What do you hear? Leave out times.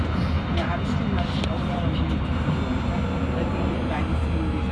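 Metro train heard from inside the carriage, running steadily over the rails with a constant low rumble.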